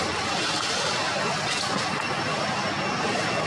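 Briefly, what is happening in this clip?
Steady outdoor background noise.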